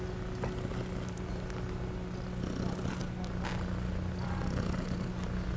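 A nursing mother cat purring steadily and faintly at close range, with a few small clicks.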